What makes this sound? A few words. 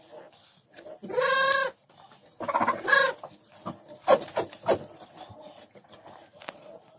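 sheep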